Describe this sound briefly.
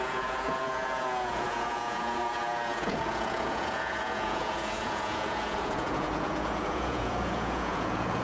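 Car and street traffic sound.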